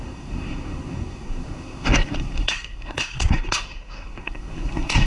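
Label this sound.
footsteps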